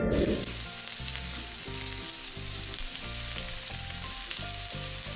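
Chopped onion sizzling in butter in a hot wok, stirred with a spatula that scrapes and taps the pan now and then. The sizzle sets in a moment after the start.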